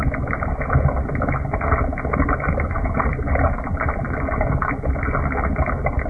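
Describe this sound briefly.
Mahi mahi in coconut milk sauce simmering in the pan: a steady low bubbling with small pops.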